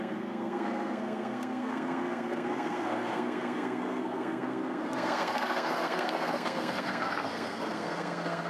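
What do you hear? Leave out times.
Several small Fiat race-car engines running hard around a dirt track, their pitch rising and falling as they accelerate and change gear.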